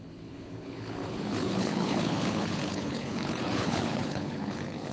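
Several racing go-kart engines running at speed as the karts go by, growing louder over the first two seconds and then holding steady. A couple of short sharp clicks about four seconds in.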